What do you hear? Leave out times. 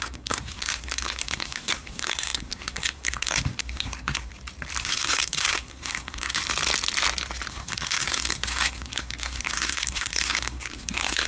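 Plastic bag of sequins being crinkled and handled.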